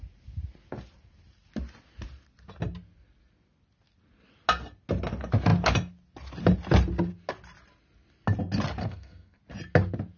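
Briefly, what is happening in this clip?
Clinks, knocks and rattling of loose metal engine parts being handled and moved.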